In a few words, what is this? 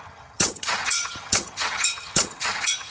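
rifle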